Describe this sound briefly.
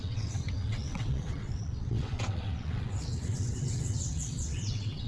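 Birds chirping in short, quick falling calls, heard in several clusters over a steady low background hum.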